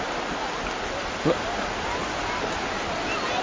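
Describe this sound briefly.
Steady rushing wash of sea surf on a beach, with faint distant voices.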